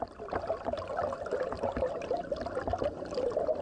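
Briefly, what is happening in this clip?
Water rushing and gurgling past a submerged camera beside a pedal boat's hull, heard muffled and dense as underwater.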